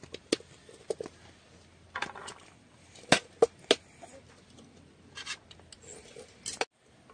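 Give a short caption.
A steel skimmer tapping and scraping on a plate as rice is served: a string of sharp, separate clinks.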